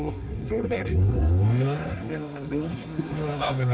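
A car engine revved hard: its pitch climbs steeply about a second in, holds high, and begins to fall near the end, with crowd voices alongside.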